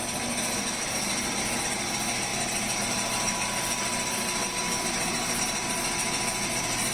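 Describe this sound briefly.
Workshop machinery running steadily: a continuous mechanical clatter with a steady hum and whine.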